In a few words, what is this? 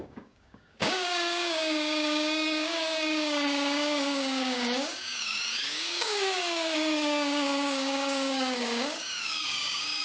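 hammer drill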